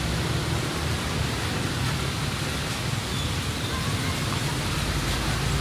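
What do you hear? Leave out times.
Steady hiss of rain over a low rumble of cars and motorcycles passing on a wet road.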